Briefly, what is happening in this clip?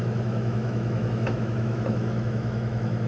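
Reach-in cooler's replacement hermetic refrigeration compressor (1/3 to 2/5 hp) running with a steady hum.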